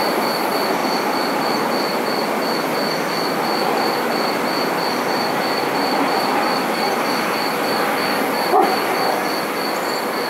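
Crickets chirping in an even pulse, about four chirps a second, over a soft ambient hiss, with one short bark about eight and a half seconds in.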